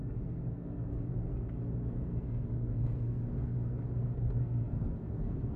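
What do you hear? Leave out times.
Vehicle engine running steadily with road rumble on a rough, unrepaired road, with scattered knocks and rattles.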